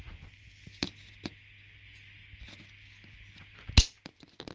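A plastic reflector snapping into a scooter's plastic rear cover: a few light plastic clicks from handling, then one sharp snap about four seconds in as it locks under the lip.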